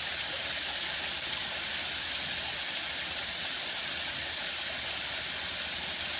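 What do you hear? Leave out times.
Steady hiss of water running down a shallow mud-and-rock waterfall.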